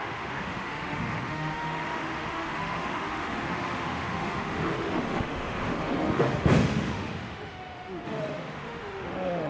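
Crash test: a car being towed at speed along the guide rail by the test track's cable system, a steady rumble with a faint whine that slowly builds, then a loud crash into the barrier about six and a half seconds in, dying away afterwards.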